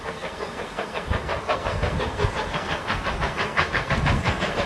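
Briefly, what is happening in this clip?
Steam locomotive working a train toward the listener.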